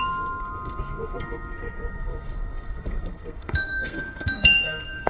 young German couple dancing on riverside sculpture
Frankfurt, Germany